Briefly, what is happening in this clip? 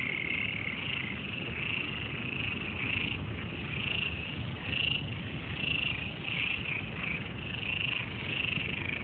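A dense chorus of frogs calling from a pond, continuous and overlapping.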